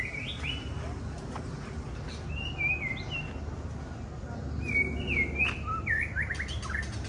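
A songbird singing in forest: three short whistled phrases of gliding notes, the first at the very start, the second about two and a half seconds in, and the last and loudest a longer run ending in quick falling notes.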